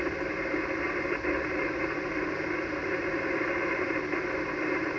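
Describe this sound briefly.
Steady static hiss from an Icom HF transceiver's speaker on 80-metre single-sideband receive, heard through the narrow voice filter with no station talking. It comes up abruptly as the receiver opens and holds level throughout.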